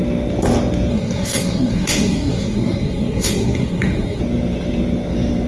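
A few light clicks and taps from a plastic glue bottle being handled and squeezed over a paper-mache urn float, the sharpest about half a second in and three softer ones over the next few seconds, over a faint steady hum.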